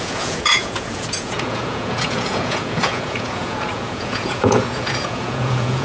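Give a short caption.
Cutlery clinking against plates at a table: a few sharp clinks.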